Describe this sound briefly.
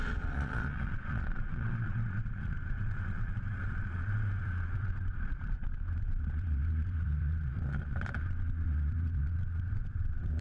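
Audi RS6 C7's twin-turbo V8 heard close at the tailpipe of its HMS aftermarket exhaust while driving, the engine note rising and falling as it pulls through the revs.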